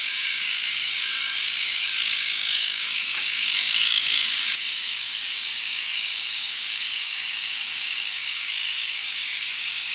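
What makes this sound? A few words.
electric toothbrush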